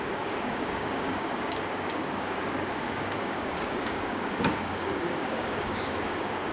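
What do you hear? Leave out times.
Steady room hiss and hum.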